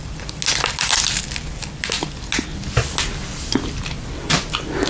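Paper-and-foil ice cream wrapper crinkling as it is handled and peeled back: a scatter of short, light crackles, busiest in the first three seconds and thinning out after.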